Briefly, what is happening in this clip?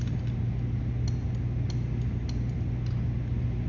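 Light, irregular clicks and taps of a torque wrench, socket and extension being handled on the spark plugs, over a steady low hum.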